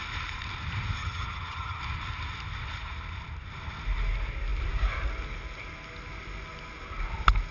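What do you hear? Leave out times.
Wind rumbling on an action camera's microphone over a steady whirring drone.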